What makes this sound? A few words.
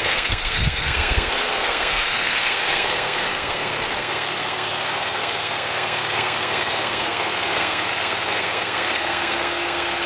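tractor engine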